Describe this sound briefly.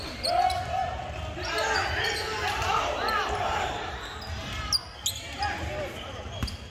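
Sounds of a basketball game in a large, echoing gym: a basketball bouncing on the hardwood court.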